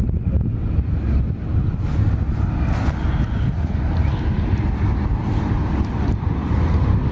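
Wind buffeting the microphone: a steady low rumble, with a light rustle of steps through grass in the middle.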